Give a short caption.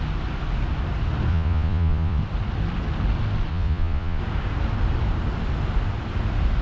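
Car driving on wet roads in the rain: a steady hiss of tyres on wet tarmac over a low rumble of road and engine noise, the hiss swelling a few times.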